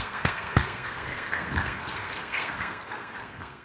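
Congregation applauding, a dense patter of hand claps that dies away near the end.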